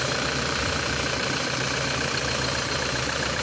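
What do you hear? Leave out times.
Toyota Hilux 3.0 D-4D four-cylinder turbodiesel engine idling steadily.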